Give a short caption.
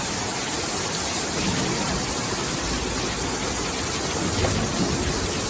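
Floodwater torrent rushing past bridge piers.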